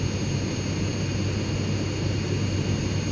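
A steady low drone like aircraft engine noise, even and unchanging, with its weight in the low rumble.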